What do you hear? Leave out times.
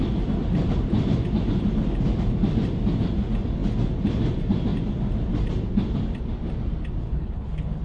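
Elevated subway train running and clattering on the steel el structure overhead, heard from inside a car waiting beneath it.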